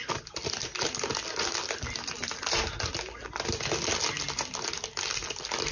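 Small clear plastic jewellery bag crinkling as it is handled in the hands, with a sharp louder crackle about two and a half seconds in and another near the end.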